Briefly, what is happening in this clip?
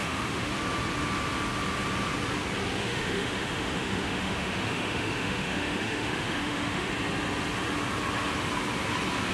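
Woodmaster WM-1500A2 two-spindle CNC wood lathe running and cutting two wooden blanks at once: a loud, steady machine noise with the hiss of the tools shaving wood, and faint steady tones that come and go.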